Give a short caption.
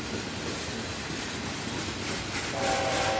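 Circus train rolling past, its cars rumbling and clacking over the rail joints.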